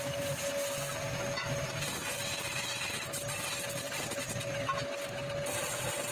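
Belt-driven spinning lathe running while a hand-held tool rubs against the face of the spinning iron pan blank. It makes a steady rough scraping rasp over a constant whine.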